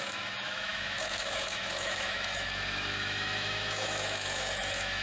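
Small bench grinder's abrasive wheel grinding down a steel stepper-motor shaft: a harsh, steady grinding hiss with a high whine over it. It starts and stops abruptly.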